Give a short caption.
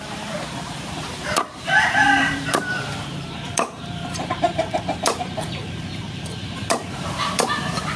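A cleaver chopping crispy fried pork belly on a wooden cutting board.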